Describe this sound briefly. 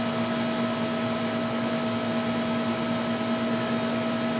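Steady background hum of a few constant tones over an even hiss: room tone, with no distinct events.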